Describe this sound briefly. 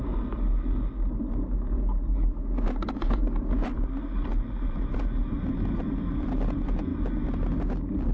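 Fat bike riding over a packed-snow trail: a steady low rumble of the wide tyres rolling.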